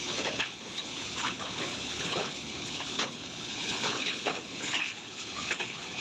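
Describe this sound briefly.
Plasser SVM 1000 track-laying machine at work, with irregular metallic clanking and knocking over its running noise.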